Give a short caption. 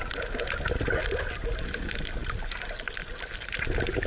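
Water sounds picked up by an action camera held in the water while snorkeling: muffled sloshing and bubbling with many scattered small clicks.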